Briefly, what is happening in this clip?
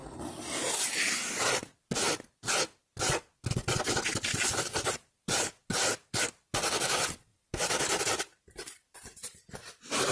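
Fingers scratching and rubbing a sheet of cardboard held close to the microphone, a dense, rapid, scratchy rustle.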